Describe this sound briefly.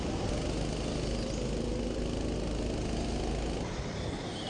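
Onboard sound of a racing kart's small engine running hard, its pitch rising and falling as it accelerates and lifts through the corners, with tyres squealing on the smooth indoor track surface.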